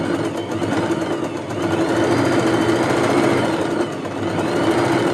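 Electric sewing machine stitching a seam, starting at once and running steadily for about five seconds, its motor speed rising and falling, then stopping near the end.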